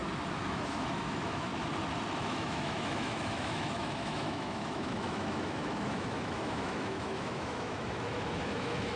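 Freight train hauled by an electric locomotive passing close by on the adjacent track: a loud, steady rumble of wheels and wagons.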